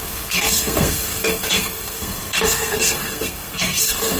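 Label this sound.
frying pot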